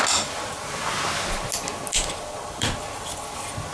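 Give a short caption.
K'nex plastic rods and connectors clicking as they are handled and snapped together.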